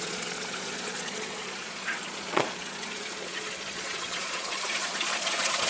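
Treated water from a sewage treatment station's float-switch pump gushing steadily out of the discharge pipe into a ditch, a little louder toward the end, with one short knock about two seconds in.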